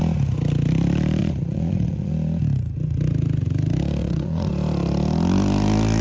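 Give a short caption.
Dirt bike engine revving hard again and again, its pitch climbing and falling, as the rear wheel spins in deep mud and throws it up.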